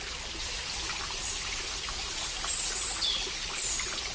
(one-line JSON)
{"title": "Šmihel, Šempas, Slovenia - A tributary of a stream Lijak", "date": "2020-10-25 08:18:00", "description": "The Lijak stream comes to light as a karst spring from under a steep funnel wall at the foot of the Trnovski gozd.\nRecorded with Jecklin disk and Lom Uši Pro microphones with Sound Devices MixPre-3 II recorder. Best with headphones.", "latitude": "45.96", "longitude": "13.72", "altitude": "81", "timezone": "Europe/Ljubljana"}